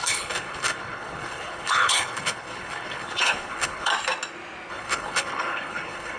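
Metal slotted skimmer clinking against a kadhai of frying oil while lifting out fried besan boondi: a few sharp, ringing clinks, some in quick pairs, the loudest about two seconds in.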